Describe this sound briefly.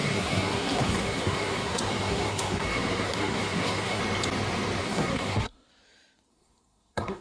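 Spatula scraping and clinking against a pot and a glass plate as a dry meat fry is served, over a steady whooshing hum.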